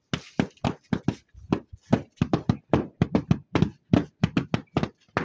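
Two long thin sticks beating a thick stuffed quilt, a rapid, uneven run of thwacks at about seven a second, done to spread and even out the filling.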